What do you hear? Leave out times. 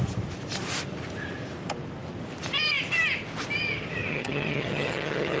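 A few faint clicks and light knocks from tools being handled.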